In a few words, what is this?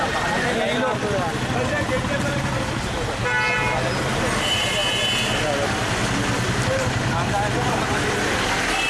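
car horn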